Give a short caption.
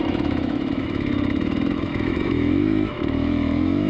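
Motorcycle engine running steadily under way, its pitch rising and falling with the throttle.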